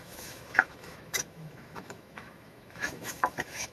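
Pages of a glossy album photobook being handled and turned: a few short, soft paper rustles and taps, one about a second in and a small cluster in the last second.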